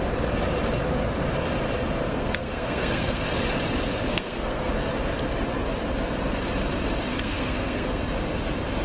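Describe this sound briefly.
ChME3 diesel shunting locomotive with its six-cylinder diesel engine running steadily as it moves slowly with a couple of freight cars. A few short sharp clicks come through along the way.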